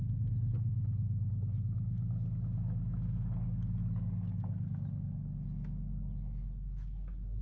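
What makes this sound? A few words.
door latch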